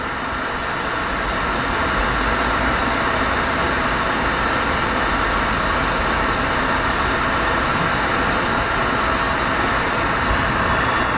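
Lampworking bench torch flame hissing steadily while glass is worked in it, growing a little louder about one and a half seconds in.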